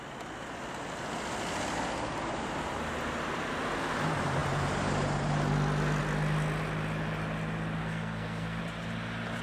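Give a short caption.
Road traffic.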